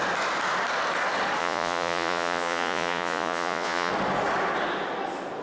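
Boxing crowd cheering and shouting, swelling suddenly as the fighters exchange punches and easing off about four and a half seconds in, with scattered sharp thuds through it.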